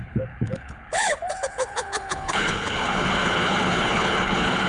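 Analogue television static: a loud, steady hiss that starts about halfway through and cuts off abruptly near the end into a steady high test-tone beep. Before it come a few sharp clicks and a short rising-and-falling chirp.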